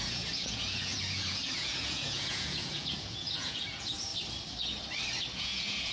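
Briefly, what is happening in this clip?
Birds chirping and calling in an aviary.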